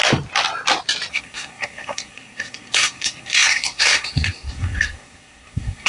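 A dog's claws clicking and tapping irregularly on wooden deck tiles as it moves around and noses a fleece snuffle mat, with a few low thuds in the second half.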